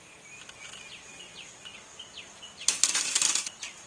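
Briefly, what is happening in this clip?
Rural outdoor ambience: a steady high-pitched insect drone with faint ticking chirps. It is broken by a few short rustling noises.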